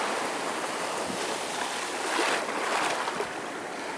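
Small surf washing in at the shoreline, a steady rush of water that swells briefly a little past halfway.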